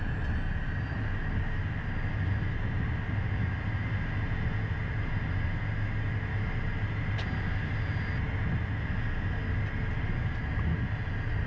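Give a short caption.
Twin turbofan engines of a Beechcraft Premier 1A business jet running at low taxi power, heard from inside the cockpit: a steady engine noise with a steady high turbine whine.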